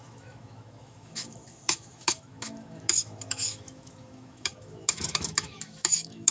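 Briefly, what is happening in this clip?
Cutlery clinking and scraping against plates, with scattered sharp clicks and the mouth noises of people eating.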